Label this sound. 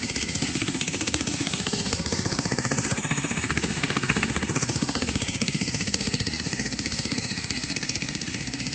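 engine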